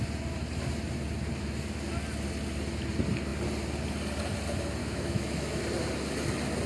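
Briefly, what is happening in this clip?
Steady low rumble under an even outdoor background noise, with a few short clicks.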